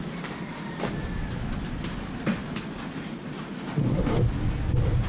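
Scattered sharp knocks and clicks, about a second apart, from footsteps and handling inside a small woven-bamboo hut. A low rumble comes in about four seconds in.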